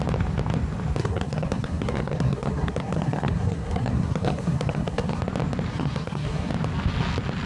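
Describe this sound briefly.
Aerial fireworks display: continuous deep booms of shells bursting overhead.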